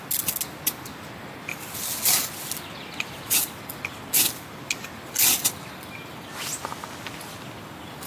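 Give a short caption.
Lighting a fire in dry bark tinder by hand: about a dozen short, sharp scratchy strikes and crackles at irregular intervals as the tinder starts to smoke.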